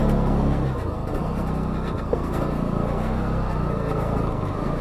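Bajaj Pulsar NS200's single-cylinder engine running on a rough uphill dirt track, its revs rising and falling repeatedly as the rider works the throttle.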